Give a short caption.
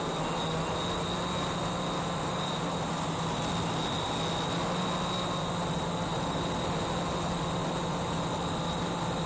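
Walkera Voyager 3 quadcopter's four brushless motors and propellers, heard from the onboard camera.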